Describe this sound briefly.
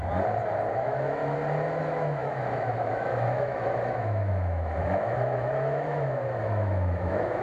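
Lada Niva VAZ-2121's four-cylinder petrol engine revving again and again as the stuck car strains in deep mud.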